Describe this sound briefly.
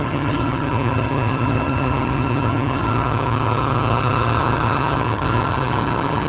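Truck-mounted Cifa K41 concrete boom pump running steadily while pumping concrete: a continuous heavy engine-and-machinery drone with steady hum tones.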